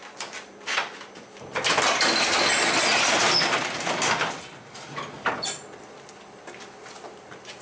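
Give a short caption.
Metal tools and parts clinking and clattering in short knocks.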